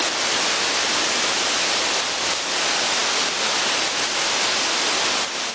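Rushing water: a loud, steady, even hiss that fades out near the end.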